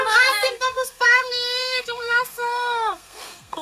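A young woman's high-pitched voice in long, drawn-out wordless cries and whines, several notes falling away at the end, in disgust at a foul-tasting jelly bean.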